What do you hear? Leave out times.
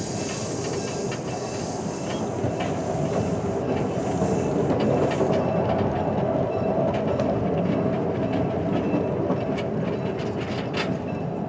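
Small train rolling along narrow-gauge track: a steady rumble of wheels on rail with irregular clacks over the rail joints.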